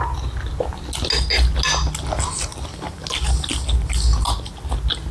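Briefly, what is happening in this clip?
Chewing and biting of bakso aci, chewy tapioca balls and meatballs in spicy broth, with many small mouth clicks.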